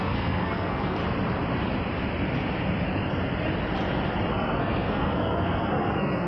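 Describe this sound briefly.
Steady, loud rushing background noise with no distinct events: the ambient roar picked up by a handheld phone microphone while walking through a busy mall concourse.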